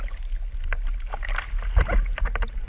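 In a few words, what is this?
water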